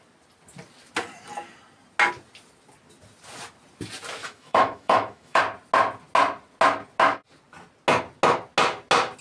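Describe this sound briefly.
Hammer blows on the wooden window frame.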